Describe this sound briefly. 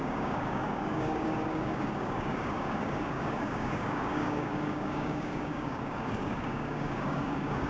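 Tuned Lamborghini Murcielago LP640's V12 engine running in traffic, its pitch rising and falling as it eases on and off the throttle, over heavy road and traffic noise.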